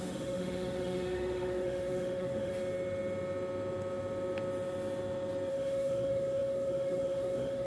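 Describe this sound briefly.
Reishauer RZ 362A gear grinding machine being switched on at its control panel: a click.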